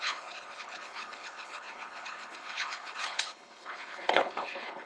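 Small handheld heat gun blowing steadily while shrinking heat-shrink tubing over a soldered battery connector; the blowing stops about three and a half seconds in, followed by a few light knocks.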